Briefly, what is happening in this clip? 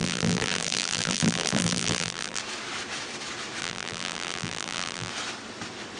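Kitchen tap running water into a soapy sink, rinsing a cast iron waffle iron.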